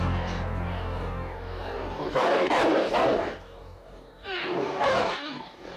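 A rabid St. Bernard snarling and barking in loud rough bursts, the loudest about two and a half seconds in and another near five seconds, over a steady low hum.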